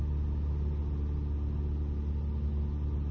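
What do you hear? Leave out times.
Piper PA-28-160 Cherokee's four-cylinder Lycoming O-320 engine and propeller droning steadily in flight, heard from inside the cabin, with an even, deep, unchanging pitch.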